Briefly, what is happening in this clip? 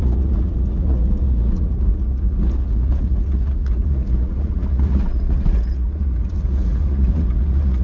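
Car driving along a road: a steady engine hum.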